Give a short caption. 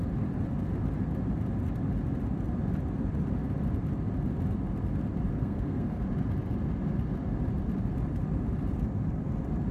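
Inside the cabin of an Airbus A320.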